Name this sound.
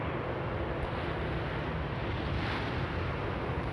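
jet airliner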